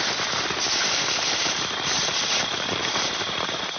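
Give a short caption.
Heavy rain falling steadily, with a dense spatter of close drop impacts on a nearby surface.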